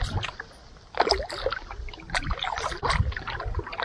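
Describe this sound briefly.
Canoe on the water: a paddle splashing and dripping.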